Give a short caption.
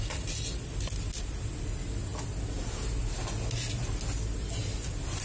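Scattered light clicks and taps as jumper wires are handled and plugged into an Arduino board and breadboard, over a low steady hum.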